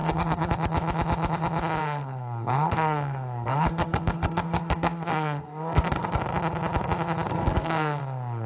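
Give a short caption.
K24A-swapped Acura RSX Type-S with a K-Tuned 4-2-1 header (cat delete) and K-Tuned oval muffler, parked and free-revved.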